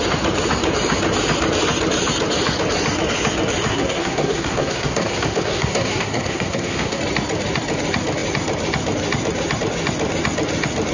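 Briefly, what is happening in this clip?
Heidelberg Speedmaster SM 52 sheet-fed offset press running, with the steady hum of its air pump and a fast, even clatter from the feeder and sheet transport.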